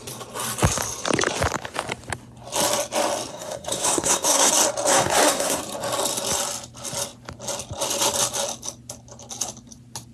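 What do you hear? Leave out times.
Tech Deck fingerboard and hand scraping and rubbing on a wooden desk close to the microphone.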